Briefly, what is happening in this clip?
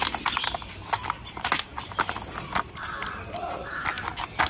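Hard plastic toy car body and chassis being handled and pressed together: a string of irregular sharp plastic clicks and snaps with light rubbing.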